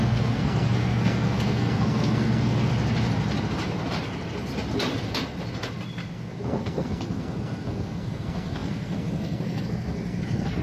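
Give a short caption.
Passenger train running along the track, heard from an open carriage window: a steady rumble of wheels on rail with clickety-clack.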